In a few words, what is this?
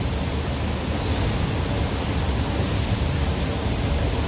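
spray gun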